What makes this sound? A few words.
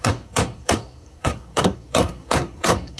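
hammer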